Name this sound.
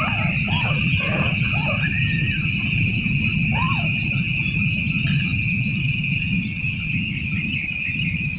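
insects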